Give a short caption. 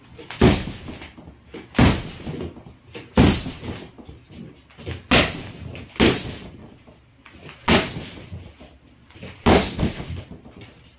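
Boxing gloves punching a freestanding heavy bag.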